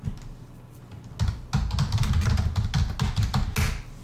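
Computer keyboard being typed on: a single key click shortly after the start, then a quick run of keystrokes from about one and a half seconds in, ending with one louder key press near the end.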